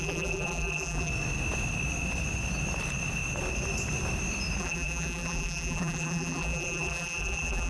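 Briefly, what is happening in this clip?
Steady chorus of crickets and other night insects: a continuous high-pitched trill, with a fainter, higher band above it. A low steady rumble lies beneath.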